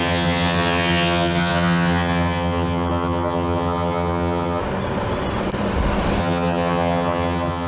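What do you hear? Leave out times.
Riding noise from a fat-tyre e-bike on pavement.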